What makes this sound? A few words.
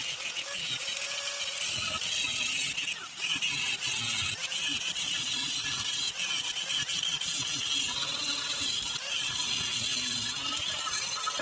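angle grinder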